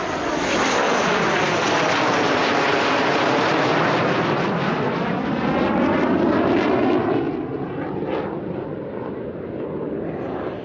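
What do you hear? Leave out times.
Low-flying fighter jets passing overhead one after another.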